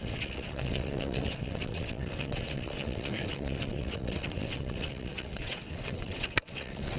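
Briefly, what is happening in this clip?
Running footsteps crunching through dry leaves and twigs on the forest floor, with wind buffeting the head-mounted camera's microphone.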